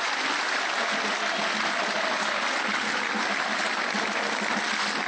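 Stadium crowd applauding steadily in a dense, even patter, with a voice calling out near the end.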